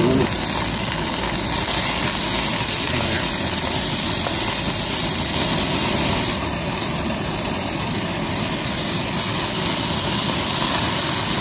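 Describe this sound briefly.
Gas canister backpacking stove burning under a pot with a steady hiss, the chopped peppers and sausage sizzling in the pot as they cook.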